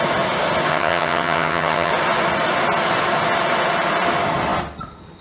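Hand propane torch flame and a compressed-air jet blowing into a small brass swirl chamber, a steady loud rushing hiss with a faint hum in it. It drops away sharply about four and a half seconds in, leaving a much fainter hiss.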